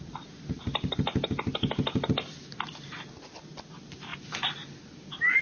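A quick run of sharp taps, about a dozen in under two seconds, then scattered single clicks. Near the end comes a short whistle that rises and then holds. These are test sounds for an iPhone 5 whose microphone stayed open after a call and plays the room back through its speaker as an echo.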